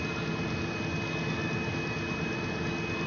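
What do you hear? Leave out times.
MAN Lion's City G CNG articulated bus, its MAN E 2866 natural-gas engine running steadily at low revs, as at idle.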